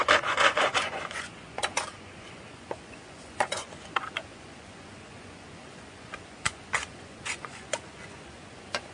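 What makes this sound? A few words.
scraping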